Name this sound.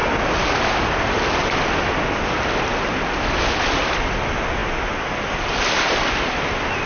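ocean waves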